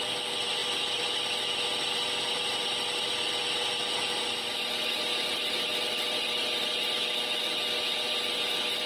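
Metal lathe taking a turning cut on a metal workpiece with a carbide insert tool: a steady, high-pitched cutting noise with several steady machine tones beneath. It stops abruptly at the end.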